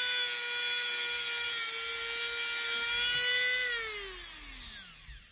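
Dremel rotary tool with a cutoff wheel running at high speed with a steady high whine. It is switched off about four seconds in and spins down, its pitch falling until it stops.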